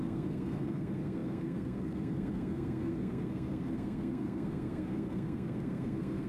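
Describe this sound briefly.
A Boeing 767-300 airliner's jet engines running: a loud, steady drone that holds the same pitch and level throughout.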